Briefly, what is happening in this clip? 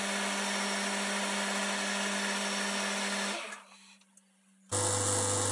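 Boxford lathe running steadily with its four-jaw chuck spinning a brass bar as the bush is reamed and turned, a constant machine hum.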